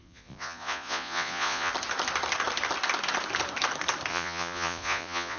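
Audience clapping hands in applause, starting about half a second in.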